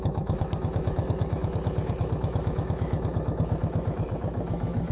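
A wooden river boat's engine running steadily under way, a rapid, even put-put of about eight beats a second.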